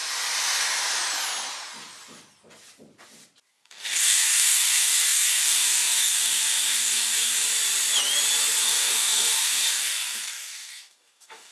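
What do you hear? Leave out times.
Electric drill in a drill stand boring into the wooden edge of a workbench.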